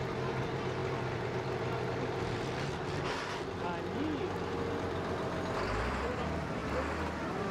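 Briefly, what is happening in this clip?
Longtail boat engine running steadily under way.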